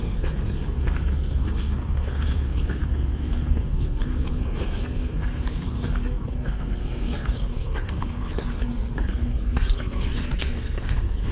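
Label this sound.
insects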